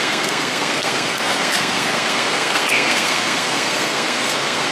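Steady woodland ambience hiss with a sharp click about one and a half seconds in and, about a second later, another click followed by a brief falling chirp.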